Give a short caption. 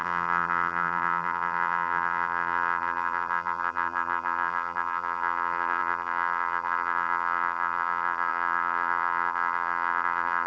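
Onboard sound of an Athearn HO-scale mechanical reefer model playing its refrigeration unit's diesel engine running steadily, thin and bass-less through the car's small speaker.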